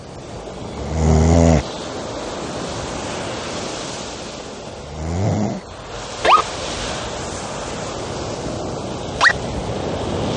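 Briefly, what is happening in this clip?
Sea surf washing steadily on a beach.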